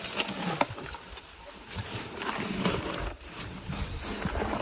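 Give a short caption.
An African bull elephant feeding on bana grass: grass stalks rustling and crackling as the trunk pulls them up, with chewing, in uneven bursts.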